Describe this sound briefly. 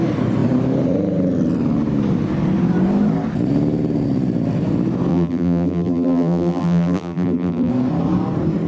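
Subaru Impreza flat-four engines revving and accelerating as the cars pull away, the engine note rising and falling again and again.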